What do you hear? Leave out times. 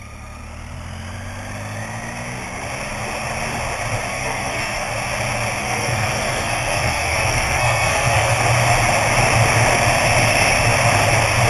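Triumph motorcycle's three-cylinder engine pulling on the open road, with wind rushing over the camera microphone.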